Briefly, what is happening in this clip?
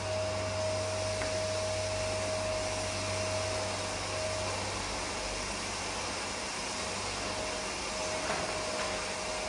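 Canister vacuum cleaner running steadily on a rug, with an even motor whine.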